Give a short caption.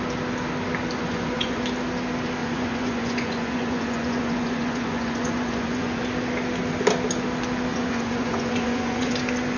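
Potato pieces frying in hot oil in a nonstick pan: a steady sizzle with occasional sharp pops. A steady low hum runs underneath.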